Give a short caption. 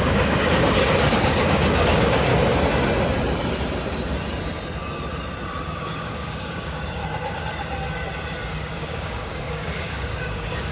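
Freight train passing: boxcars and tank cars rolling by, a steady rumble of wheels on the rails.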